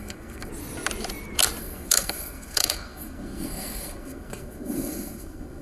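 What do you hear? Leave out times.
Ratchet strap of a Yakima FrontLoader roof bike rack pulled through its ratcheting buckle around the rear wheel.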